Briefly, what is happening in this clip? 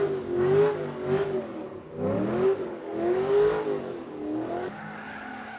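Cars doing donuts and burnouts: engines revving hard, their pitch swinging rapidly up and down, over squealing, skidding tyres.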